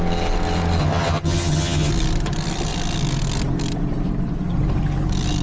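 Small outboard motor pushing an aluminium dinghy along at trolling speed, steady, with water wash and wind. About one and a half seconds in it drops to a lower, quieter running sound.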